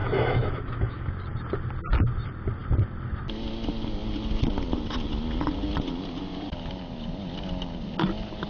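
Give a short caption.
Dune buggy engine running steadily at crawling speed, with frequent sharp knocks and rattles from the frame and suspension as it bumps over rock.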